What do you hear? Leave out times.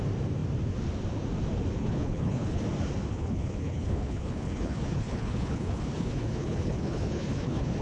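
Heavy surf breaking over rocks and washing around them, a dense, steady rush, with wind rumbling on the microphone.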